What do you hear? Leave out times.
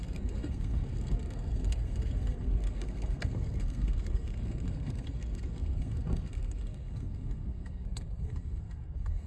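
A car driving on a wet road, heard from inside the cabin: a steady low road and engine rumble with scattered sharp ticks.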